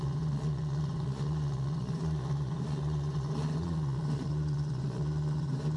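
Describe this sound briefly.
Stock car's engine heard from inside the stripped cabin, running at a steady pitch.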